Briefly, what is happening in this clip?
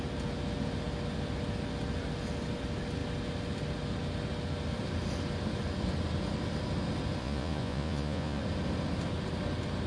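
Iveco Crossway bus running steadily: a constant low engine and road drone with a faint steady whine held on one pitch throughout.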